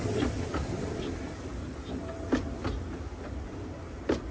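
A 15-inch gauge steam train passing close by on the adjacent track: the locomotive and then its coaches roll past with a steady low rumble and several sharp clacks of wheels over rail joints, the loudest in the second half.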